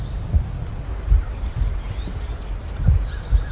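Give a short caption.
Black-capped chickadees chirping, with many short high calls one after another over a steady low rumble on the microphone.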